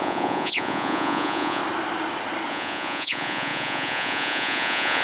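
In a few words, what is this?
sparrow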